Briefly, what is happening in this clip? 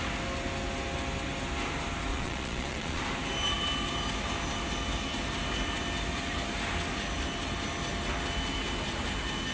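Woodmaster WM-B2500 CNC jigsaw's reciprocating blade sawing steadily through a stack of thick wooden boards, with the machine's drive running.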